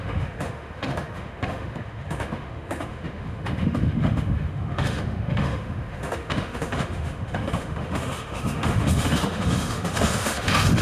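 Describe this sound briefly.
Railroad cars rolling past at close range: a steady rumble of wheels on rail with repeated clicks over the joints.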